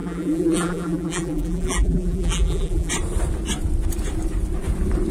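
Kangal shepherd dog panting softly, with a breathy stroke about every 0.6 seconds that fades out a little over halfway through.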